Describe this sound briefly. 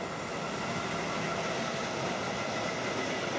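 Freight train passing close by.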